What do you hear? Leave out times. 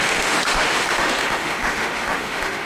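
Audience applauding: a dense patter of clapping that slowly thins and dies away.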